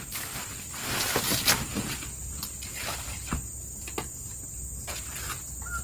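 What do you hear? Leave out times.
Machete slashing through undergrowth.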